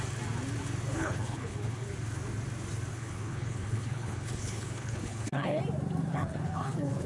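Street traffic noise with a steady low engine hum, and voices talking over it. About two-thirds of the way through, the sound changes abruptly to different background chatter.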